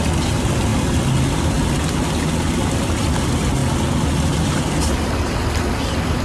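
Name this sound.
pool water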